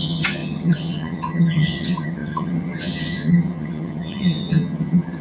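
Someone eating grilled fish by hand close to the microphone: wet chewing and lip-smacking with small mouth clicks, coming in short irregular bursts about once or twice a second.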